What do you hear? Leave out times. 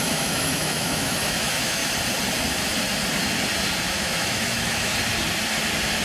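Boeing 737-300 freighter's CFM56 turbofan engines running at taxi power, a steady jet whine and rush.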